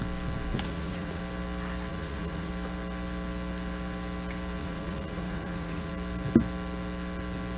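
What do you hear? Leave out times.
Steady electrical mains hum with a few soft knocks and bumps.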